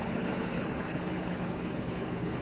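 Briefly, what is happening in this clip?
Single-engine banner-tow plane flying over the water, a steady engine-and-propeller drone.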